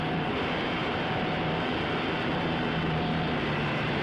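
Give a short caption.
Electric motor and propeller of a radio-controlled Super Cub model plane in flight, heard from a camera mounted on the plane: a loud, steady high whine over a rushing noise.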